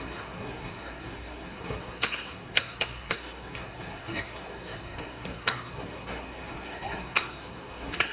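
Close-up eating sounds: spoons and forks clicking irregularly against plates and plastic food containers, with chewing and the slurping of noodles.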